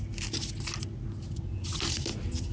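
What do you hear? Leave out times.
Hands handling wine corks and a thin bamboo stick on a tabletop: scattered light clicks and taps with soft scraping and rustling.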